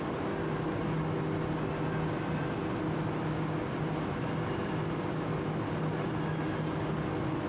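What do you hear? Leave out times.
Sydney Trains double-deck electric train standing at the platform, its on-board equipment humming steadily with a few low tones.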